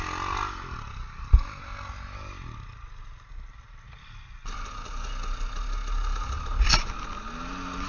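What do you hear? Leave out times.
Dirt bike engines revving up and down, the pitch rising and falling with the throttle. The sound changes abruptly between shots.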